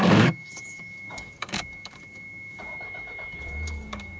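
1991 Toyota MR2 Turbo's 3S-GTE turbocharged four-cylinder started from cold after a week unused: a brief crank a little under three seconds in, then it catches and settles into a steady idle. A short loud rustle comes just after the start, and a thin steady high whine runs underneath.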